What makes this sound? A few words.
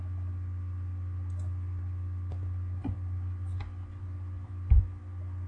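hum and clicks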